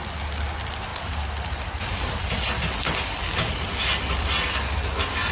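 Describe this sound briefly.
Whole trout sizzling on a hot charcoal grill grate, a steady sizzle with scattered small crackles.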